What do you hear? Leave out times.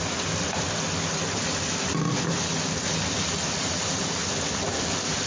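Onion-tomato masala sizzling in a frying pan as fried bitter gourds are stirred into it with a spatula: a steady frying hiss.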